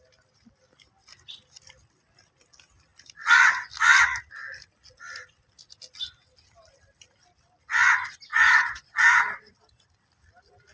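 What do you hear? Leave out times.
A bird cawing in short runs of two to four harsh calls.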